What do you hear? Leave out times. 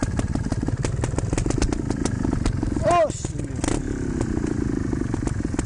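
Trials motorcycle engine idling steadily close by, its firing pulses even throughout.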